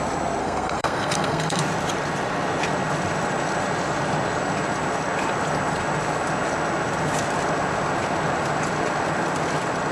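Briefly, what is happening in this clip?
Steady road and engine noise heard inside a moving car's cabin: tyre rumble and engine hum as it drives along a two-lane highway.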